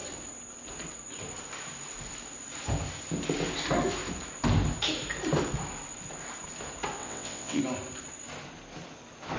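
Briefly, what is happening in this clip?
Bare feet thudding on a hardwood floor as a boy spins and lands tornado kicks.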